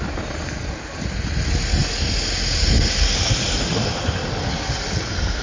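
Wind buffeting the microphone in uneven gusts, with a rushing hiss that swells in the middle and fades again.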